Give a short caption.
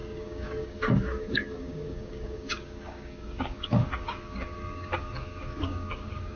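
Someone eating ramen.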